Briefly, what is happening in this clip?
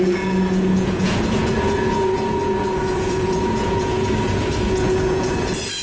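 A Norfolk Southern mixed freight train rolls past at a level crossing, a continuous rumble of freight cars on the rails.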